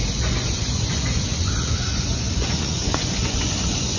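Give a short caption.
Steady, high-pitched outdoor insect chorus, with a low rumble underneath.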